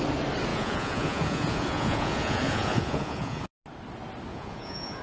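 A single-deck bus's engine running close by as it pulls away, with a whine that rises and falls. About three and a half seconds in, the sound cuts off abruptly and resumes as quieter street traffic with a double-decker bus approaching.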